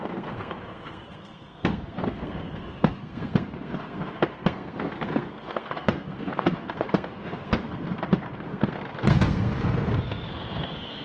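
Fireworks going off: a steady run of bangs and crackling pops from aerial bursts, with louder booms about one and a half seconds in and again about nine and a half seconds in. A high thin whistle sounds near the end.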